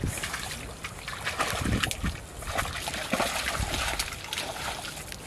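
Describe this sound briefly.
Irregular splashing and sloshing of water as a hooked fish struggles in a shallow, muddy pool and is pulled out on a bamboo pole line.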